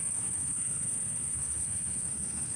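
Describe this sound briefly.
Steady high-pitched chorus of insects, unbroken throughout, over a low rumble.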